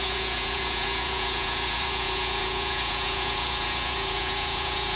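California Air Tools 4710SQ ultra-quiet air compressor, its 1 hp oil-free piston motor-pump running steadily with an even hum.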